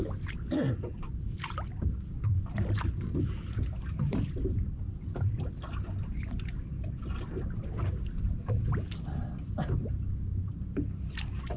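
Water sloshing and slapping against the hull of a small fishing boat, over a steady low rumble, with scattered knocks and clicks throughout.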